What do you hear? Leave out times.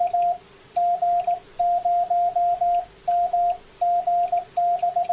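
Morse code (CW) sent as a single keyed tone, with short and long elements in groups, over faint radio hiss, a steady lower hum and occasional crackles.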